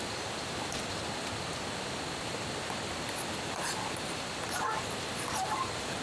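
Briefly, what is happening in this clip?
Metal camp cookware and utensils clinking and scraping in scattered knocks.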